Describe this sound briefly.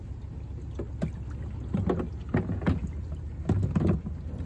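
Water from a utility-sink sprayer running onto a shop vac's dirt-caked filter and red plastic housing, a steady rush. Frequent knocks and clunks come through it as the plastic housing is handled and bumped against the sink.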